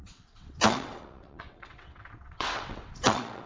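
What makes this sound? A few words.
pistol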